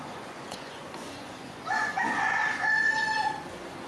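A rooster crowing once: a single long call held at a steady pitch for about a second and a half, starting about two seconds in.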